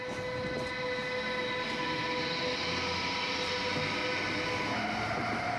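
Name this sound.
electric locomotive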